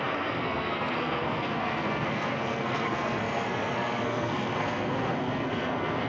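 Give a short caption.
Airbus A320 airliner's twin jet engines at climb power as it passes overhead just after takeoff: a loud, steady roar.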